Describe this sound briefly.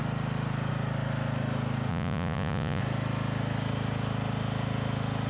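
Lawn tractor's 12-horsepower flathead engine running steadily as the tractor is driven forward and back to test its transmission.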